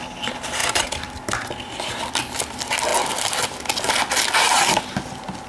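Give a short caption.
Plastic shrink-wrap crinkling and tearing as it is pulled off a cardboard trading-card box, in irregular crackly bursts.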